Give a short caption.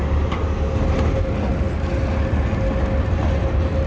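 Machinery droning on an airport apron beside a parked airliner: a steady whine over a constant low rumble.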